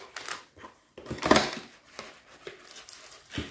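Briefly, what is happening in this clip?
Cardboard box being opened by hand: scraping of the lid and flaps and rustling of crinkled paper packing inside.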